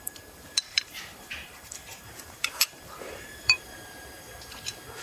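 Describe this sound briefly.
Metal spoons clinking and tapping against ceramic bowls while seasoning is added and stirred in: sharp scattered clinks.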